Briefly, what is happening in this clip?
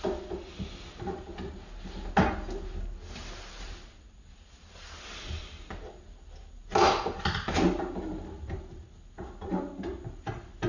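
Hands working plastic plumbing parts.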